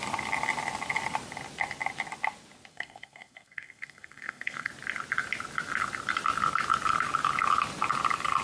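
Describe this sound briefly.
Espresso running from a bottomless portafilter into a cup, a crackly trickling flow.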